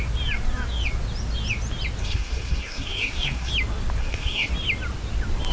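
Songbirds singing: runs of quick, downward-slurred chirps, repeated on and off, with a faint low rumble underneath.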